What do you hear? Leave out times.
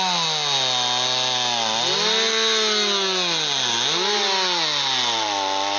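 Two-stroke Stihl chainsaw ripping lengthwise along logs to square them into beams, running hard throughout.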